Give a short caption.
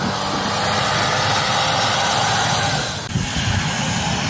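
A Toyota Land Cruiser's engine works hard as the SUV climbs through deep snow, its tyres spinning and churning the snow, over a steady rushing noise.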